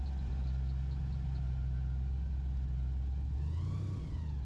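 An engine runs steadily with a loud, low hum. About four seconds in, a higher tone rises and falls once.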